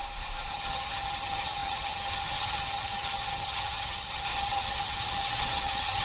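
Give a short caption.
Motorcycle running at a steady speed: a constant rushing noise with one steady whine over a low rumble, unchanged throughout.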